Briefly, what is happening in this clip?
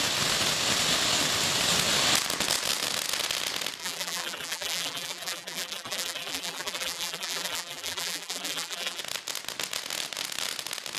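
Svea 'San Francisco' 15-step ground fountain firework burning through its stages. It opens with a steady loud hiss of jetting sparks.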